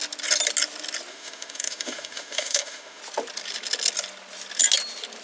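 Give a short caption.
Paper being creased and folded by hand on a workbench.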